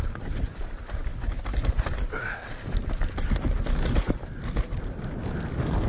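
Mountain bike riding fast down a rough singletrack, its tyres and frame rattling and knocking over stones and ruts in a continuous clatter. Wind rumbles on the rider's camera microphone.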